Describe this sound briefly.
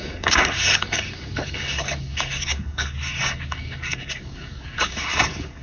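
Pages of a paperback colouring book being turned by hand, with soft, scattered paper rustles and scrapes.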